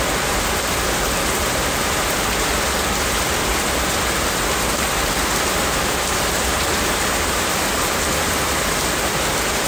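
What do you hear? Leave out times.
Steady rainfall, an even, unbroken hiss.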